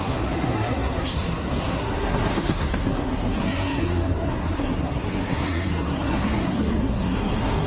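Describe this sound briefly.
Norfolk Southern intermodal freight train's double-stack container cars and trailer flatcars rolling past close by at speed. A steady heavy rumble with clattering wheels, and high-pitched wheel squeals now and then.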